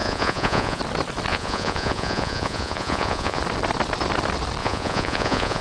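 Wind buffeting a hang glider's onboard camera microphone in flight, a dense crackling rush. Under it, a variometer beeps rapidly, its pitch sinking slowly and then rising near the end: the climb tone of the glider going up in a thermal.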